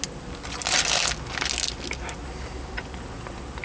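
Paper wrapper crinkling and a crunchy bite into a crispy chicken snack wrap, in two short bursts between about one and two seconds in.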